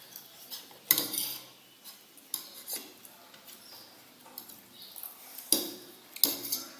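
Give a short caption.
Metal forks clinking and scraping on plates while eating noodles.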